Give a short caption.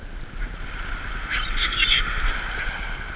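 Gulls calling.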